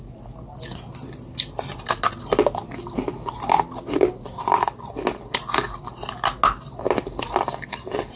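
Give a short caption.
Biting and chewing pieces of an unglazed terracotta clay cup: sharp crunches and crackles in quick runs.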